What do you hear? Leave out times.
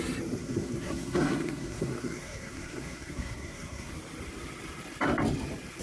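Ivatt Class 2 2-6-2T steam tank locomotive standing, a low rumble with a few thumps.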